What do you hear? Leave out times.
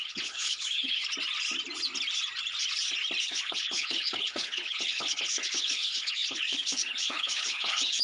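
A flock of budgerigars chattering continuously, a dense, unbroken mix of many high chirps and squawks.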